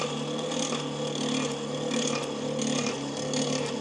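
Forge air blower running with a steady hum, forcing air into a wood fire to intensify it.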